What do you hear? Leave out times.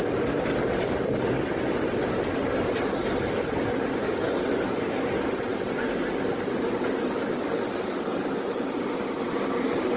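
Tatra T3SU tram running, heard from inside the car: a steady rumble.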